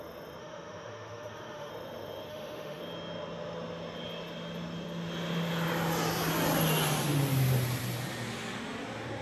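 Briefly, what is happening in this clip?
Low-flying crop-duster airplane approaching and passing overhead.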